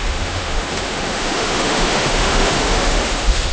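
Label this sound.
ocean surf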